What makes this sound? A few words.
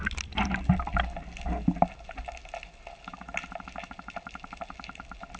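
water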